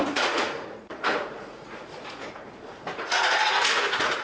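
Old wooden stepladder being picked up and moved: a few knocks of wood just after the start and again about a second in, then a clatter and scrape of wood lasting about a second, about three seconds in.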